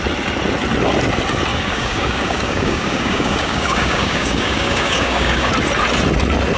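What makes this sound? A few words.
diesel engine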